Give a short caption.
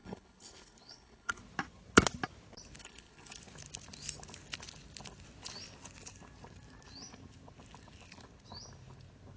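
Garlic cloves being peeled by hand on a wooden chopping board, small crackles and taps from the papery skins.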